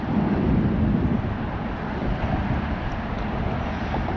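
Steady low rumbling noise, strongest in the bass, with no distinct event in it.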